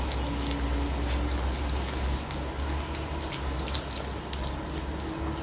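Chihuahua chewing and gnawing a dog treat, with a few sharp crunches scattered through, over a low steady rumble.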